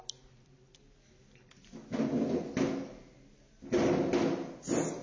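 Handling noise from a phone being moved and turned around in the hand. Two light clicks come near the start, then two loud stretches of rubbing and bumping, about a second each.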